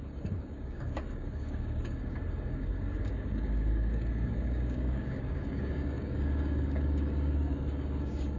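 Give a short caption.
Car engine and road noise heard from inside the cabin while driving at low speed: a steady low rumble that swells and eases with the engine.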